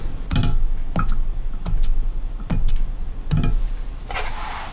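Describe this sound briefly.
Stamp ink pad in its plastic case dabbed repeatedly onto a 3D-printed plastic printing plate on a metal press bed to ink it: a run of light clicks and knocks.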